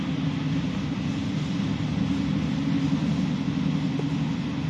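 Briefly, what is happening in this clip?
Steady running noise heard from inside a passenger train travelling at speed: an even rumble and rush of the train on the track.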